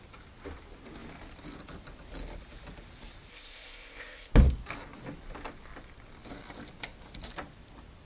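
Interior door being handled: a loud thump about halfway through, then rustling and a few light sharp clicks from its metal doorknob.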